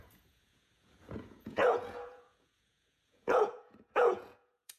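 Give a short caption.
Dog barking in short, separate barks.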